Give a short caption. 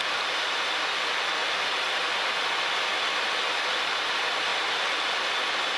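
Steady rushing cabin noise in a Boeing 737-800 cockpit on final approach, from airflow and the engines.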